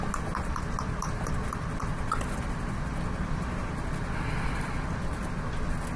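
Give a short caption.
Tarot cards being shuffled by hand.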